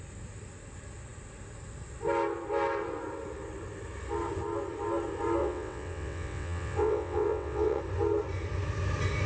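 Amtrak GE Genesis locomotive approaching: its diesel rumble grows louder as its horn sounds about two seconds in, a first blast followed by two groups of short, quick toots. Near the end the rumble of the train arriving builds.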